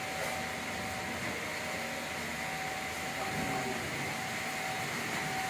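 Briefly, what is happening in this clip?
Roll forming machine running as steel strip is drawn through its roller stands.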